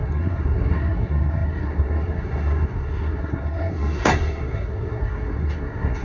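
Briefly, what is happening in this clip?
Steady low rumble of a moving Emirates Air Line cable car cabin.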